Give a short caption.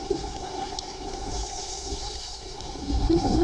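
Underwater sound of scuba divers breathing through their regulators.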